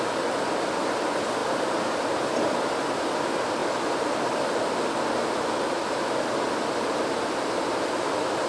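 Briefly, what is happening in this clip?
Steady rushing noise with a faint even hum from a Taiwan High Speed Rail 700T train standing at the platform, its equipment running as it waits to depart.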